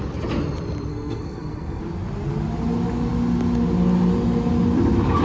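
Heil Dura Pack 5000 rear-loader garbage truck running its packer cycle: the truck engine and hydraulics run steadily, stepping up in pitch about halfway through as the packing panel moves. A sharp clunk comes near the end.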